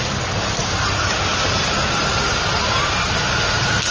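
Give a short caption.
Outdoor ambience: a steady low rumble like a nearby engine running.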